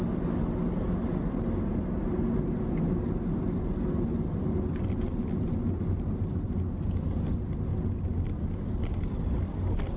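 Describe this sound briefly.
Steady low rumble of road and engine noise from a vehicle driving slowly in heavy traffic.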